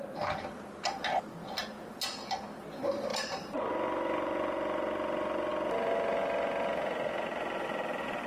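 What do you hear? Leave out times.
Variable-speed scroll saw running steadily with its blade stroking.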